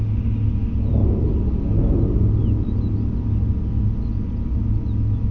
heinerscheid, hupperdange, wind energy plant
At a wind mill of the new wind energy plant in the corn fields north of Heinerscheid. The sound of the generator and the inner mechanic of the metal wind mill tower. Sometimes audible the soft sound of the moving wind mill wings.
Heinerscheid, Hupperdange, Windenergiepark
Bei einer Windmühle des neuen Windenergieparks in den Kornfeldern nördlich von Heinerscheid. Das Geräusch des Generators und die innere Mechanik des metallenen Windmühlenturms. Ab und zu ist der leise Ton der sich bewegenden Windmühlenflügel zu hören.
Heinerscheid, Hupperdange, ferme éolienne
Le moulin de la nouvelle ferme éolienne dans le champ de maïs au nord de Heinerscheid. Le bruit du générateur et de la mécanique interne du mât métallique de l’éolienne. Parfois audible, le faible son des pales de l’éolienne qui tournent.
Project - Klangraum Our - topographic field recordings, sound objects and social ambiencess
Heinerscheid, Luxembourg, 11 July 2011, 00:17